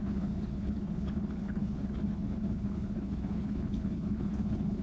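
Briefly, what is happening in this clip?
Steady low hum of a car's idling engine heard inside the cabin, with faint chewing as a spinach feta wrap is bitten and eaten.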